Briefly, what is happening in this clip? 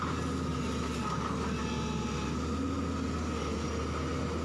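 JCB crawler excavator's diesel engine running steadily as the machine works, a low drone that rises and falls a little with the load, with a steady high whine over it.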